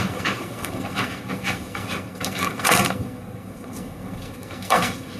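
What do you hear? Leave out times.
Handling noise as kit parts and packaging are unpacked: a few sharp clicks and taps.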